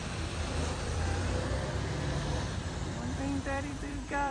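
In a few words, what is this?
vehicle horn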